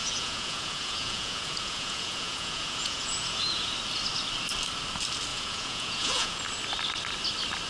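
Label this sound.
rain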